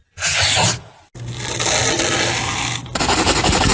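Crayon scribbling on paper: fast, even scratchy strokes, about ten a second, starting about three seconds in. Before it there is a short loud burst of tearing-like noise, then a softer steady rubbing.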